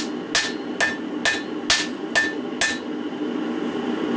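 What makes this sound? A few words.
hammer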